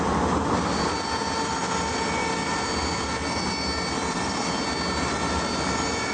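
Bandsaw running and cutting through a board: a steady noise with a faint high whine.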